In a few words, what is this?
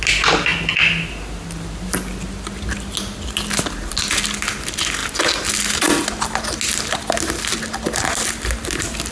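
slime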